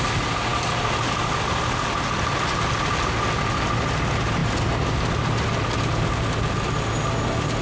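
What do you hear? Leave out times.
New York City subway F train running, a loud steady rumble with a constant high whine.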